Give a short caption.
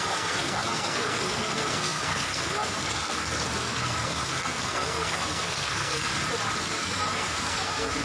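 Moderate rain falling steadily on a street and shop awnings, an even hiss throughout.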